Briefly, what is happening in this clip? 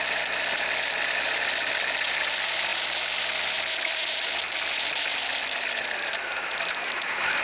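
Kawasaki ZZ-R1100's inline-four engine running as the motorcycle is ridden.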